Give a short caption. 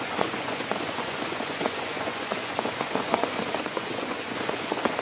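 Rain falling on forest leaves: a steady, dense patter of drops.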